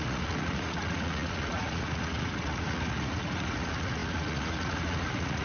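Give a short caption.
Diesel engine of a tracked rice-harvesting machine idling in a steady, even drone.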